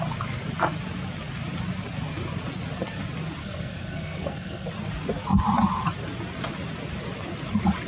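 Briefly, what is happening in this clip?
Short high-pitched animal squeaks, about a dozen at irregular intervals, over a steady low background hiss.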